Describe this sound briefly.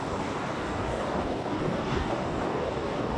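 Wind buffeting the microphone in a steady, loud rush during a fast downhill skateboard run.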